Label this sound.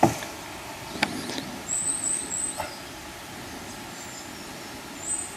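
bird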